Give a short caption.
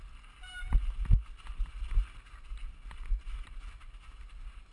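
Mountain bike riding a rocky, frosty trail: steady tyre rolling and rattle noise with wind buffeting the microphone.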